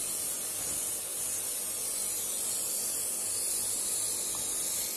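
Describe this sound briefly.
200 mm, 350 W bench grinder running with a steady motor hum while a strip of hacksaw blade is pressed against the spinning grinding wheel, giving a harsh, high hiss of abrasive on steel.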